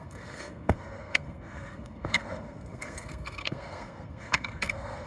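Hiker's footsteps on a rocky trail: irregular sharp clicks and scrapes of boots on stone, about one or two a second, with breathing between them.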